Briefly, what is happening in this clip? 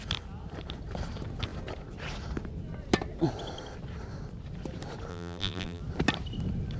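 Tennis rally on an outdoor hard court.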